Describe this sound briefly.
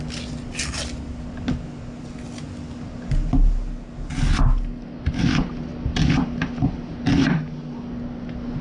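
Kitchen utensils and dishes clattering during food preparation.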